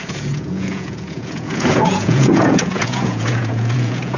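Jeep engine running in low gear through a mud hole, with a loud burst of splashing mud and water and knocks against the body about two seconds in, then the engine running on steadily.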